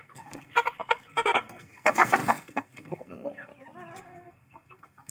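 A flock of chickens, Aseel-type roosters and young crossbred birds, clucking in short calls, with one louder call about two seconds in.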